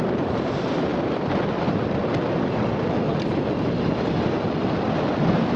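Steady wind rush over the microphone of a moving vehicle, with the vehicle's running noise underneath.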